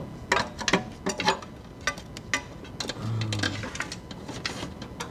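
Steel socket, chrome swivel and long extension clicking and clinking against metal as a socket is worked onto a hard-to-reach bolt under the car, in irregular sharp taps.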